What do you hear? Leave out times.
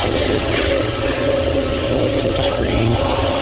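Steady electric whir with a low rumble and a hum of several steady tones, from the autogyro's electrical system and avionics switched on with the engine not running.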